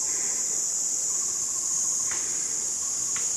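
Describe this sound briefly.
Steady high-pitched insect drone, with birds chirping and calling over it now and then.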